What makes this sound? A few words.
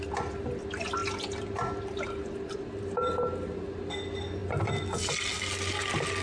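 batter pouring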